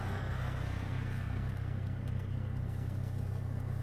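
Steady drone of a car driving, heard from inside the cabin: a constant low engine hum under even road and tyre noise.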